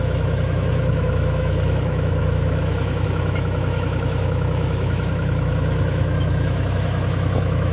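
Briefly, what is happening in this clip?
John Deere 5105 tractor's three-cylinder diesel engine running steadily under load as it pulls a mouldboard plough through the soil, its note rising slightly late on.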